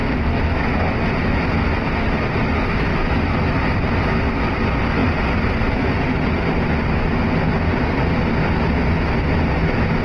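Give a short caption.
Steady running noise heard inside the carriage of a moving electric commuter train, mostly a low, even rumble that does not change.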